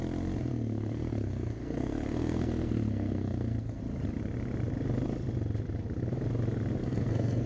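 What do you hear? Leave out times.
Honda Recon ATV's single-cylinder four-stroke engine running steadily at trail speed, its drone rising and easing a little with the throttle.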